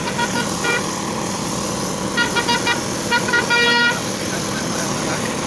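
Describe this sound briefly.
Steady hiss of an air spray gun spraying paint.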